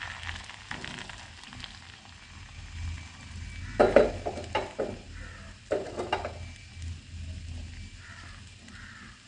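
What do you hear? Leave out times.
Appam batter sizzling in a hot kadai on a gas burner as it sets and bubbles.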